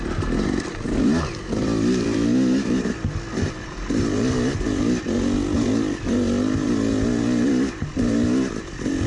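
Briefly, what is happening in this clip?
Yamaha YZ250 two-stroke dirt bike engine revving up and down again and again under the rider's throttle as it is ridden hard over rough trail.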